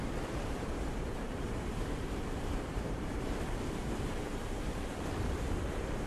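Steady wind rush over a helmet microphone on a motorcycle at road speed, with the Bajaj Pulsar NS200's single-cylinder engine running underneath.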